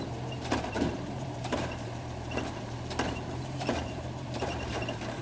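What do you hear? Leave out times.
Automated side-loader garbage truck's lifting arm holding a trash cart upside down over the hopper and shaking it, with many knocks and rattles of the cart and arm. Under it runs the steady hum of the truck's idling natural-gas engine.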